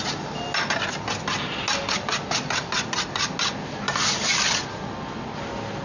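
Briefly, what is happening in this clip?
Scraping and rubbing with a run of sharp clicks and light knocks from objects being handled.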